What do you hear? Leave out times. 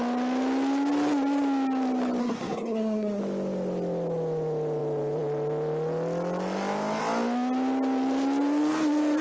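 Onboard sound of an MV Agusta Brutale's engine at racing pace, its pitch climbing under throttle and falling off into corners in long smooth sweeps several times.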